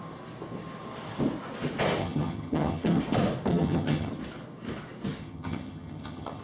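Quick footsteps thudding on the floor, about seven steps in two seconds.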